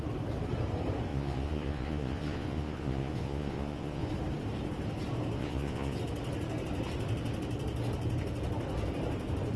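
Steady low mechanical rumble of a metro station, heard while riding a running escalator, even in level throughout.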